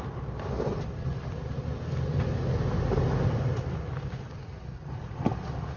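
Toyota 4Runner's V6 engine running at a slow crawl while its tyres crunch over gravel and stones, getting louder about halfway through as the SUV comes closer. A sharp crack of a stone under a tyre comes near the end.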